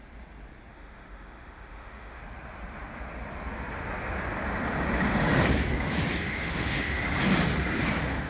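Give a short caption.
Green double-deck electric multiple unit approaching and passing along the platform.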